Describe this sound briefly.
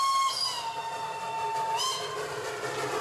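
Narrow-gauge forest railway train running.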